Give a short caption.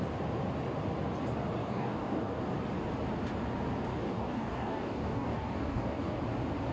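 Steady, loud cabin noise inside a Boeing 737-800 jet airliner: engine and airflow noise.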